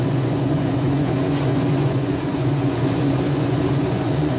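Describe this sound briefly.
A steady low mechanical hum.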